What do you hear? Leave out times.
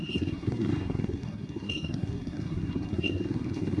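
Honda Wave 125 motorcycle's single-cylinder four-stroke engine running under way on a rough dirt trail, its note rising and easing with the throttle, with scattered knocks and rattles.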